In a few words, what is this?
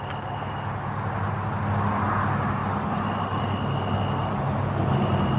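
insects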